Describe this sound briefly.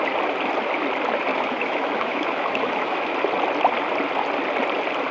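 Small stream spilling down a short rocky cascade into a shallow pool: running water splashing steadily without a break.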